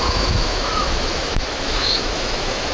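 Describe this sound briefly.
Night chorus of crickets over a steady hiss.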